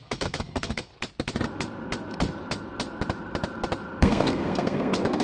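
Rapid gunfire, many sharp shots in quick, irregular succession, swelling into a denser, louder crackle of fire about four seconds in.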